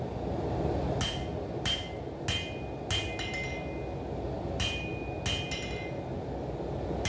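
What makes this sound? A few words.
forging hammer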